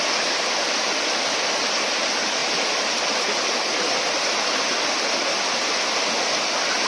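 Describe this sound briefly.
Shallow river rushing over rocks: a steady, even rush of water.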